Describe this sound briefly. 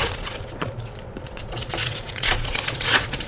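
Trading-card pack wrappers being torn open and crinkled by hand, in quick rustling bursts.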